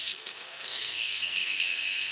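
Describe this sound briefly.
Angle grinder with a cutting disc cutting through a steel rod.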